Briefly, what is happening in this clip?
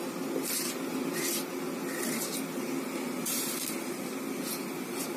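A kitchen knife slicing a raw potato into cubes held over a bowl.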